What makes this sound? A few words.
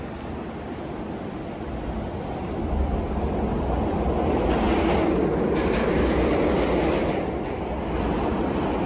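vehicle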